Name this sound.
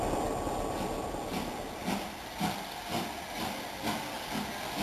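train wheels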